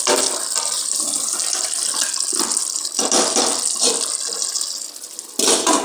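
Goat stew with tomatoes simmering with a steady sizzle in a steel pot, stirred with a wooden spoon that knocks against the pot a few times. Near the end the glass pot lid is set back on with a clatter.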